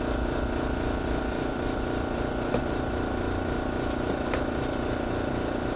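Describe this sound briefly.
Steady mechanical hum of a running motor, with a few sharp clicks and a short low rumble late on as the coffee maker is handled.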